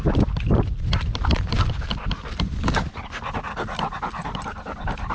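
A dog panting hard and close, a fast, regular run of breaths about three a second.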